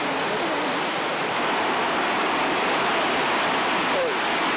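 Steady, loud rush of falling water from a waterfall.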